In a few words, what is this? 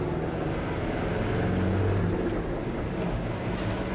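car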